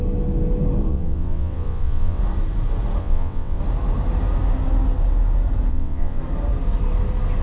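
Caterpillar hydraulic excavator running under load, heard from inside the cab: a steady, loud, low engine and hydraulic drone with faint whining tones that come and go as the boom and bucket swing.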